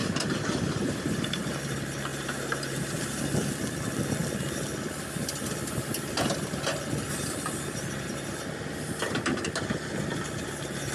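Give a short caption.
JCB 3DX backhoe loader's diesel engine running steadily as the backhoe works. Now and then there is a burst of rattling as soil and stones pour from the bucket into a tractor trolley, and a few sharp knocks.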